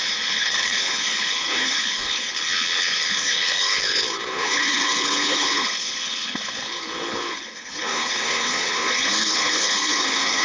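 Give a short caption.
1955 Maico two-stroke single-cylinder motocross engine being ridden hard, its pitch repeatedly climbing as it revs out and dropping on each shift or throttle-off.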